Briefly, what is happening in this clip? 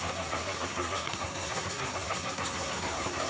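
Automatic wet wipe making and packing machine running steadily: a dense, rapid mechanical clatter over a low hum.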